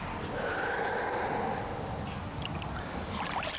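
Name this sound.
breathing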